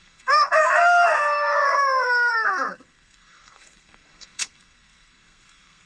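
Rooster crowing once, a loud cock-a-doodle-doo lasting about two and a half seconds whose pitch drops away at the end. A short sharp click follows about four and a half seconds in.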